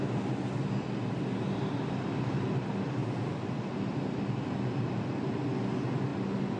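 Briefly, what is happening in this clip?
New York City Subway R142 train arriving on the express track.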